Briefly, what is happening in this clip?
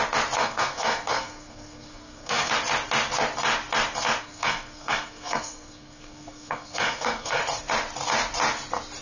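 A kitchen knife thinly slicing shallots on a wooden cutting board.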